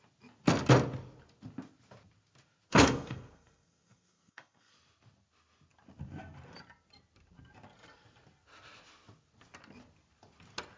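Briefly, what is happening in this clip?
A door being banged on hard, heard from inside the room.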